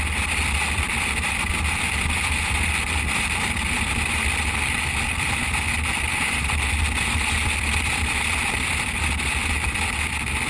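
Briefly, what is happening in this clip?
Motorcycle under way, its engine and the rush of wind growing steadily louder as it picks up speed.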